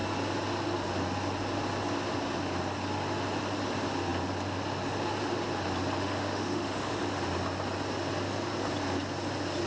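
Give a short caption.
Case IH Puma 180 tractor's diesel engine running steadily while it pulls a New Holland BB9070 large square baler in work.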